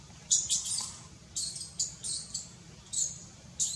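Baby macaque squeaking: a quick series of about ten short, high-pitched squeaks, some in pairs, over a steady low rumble.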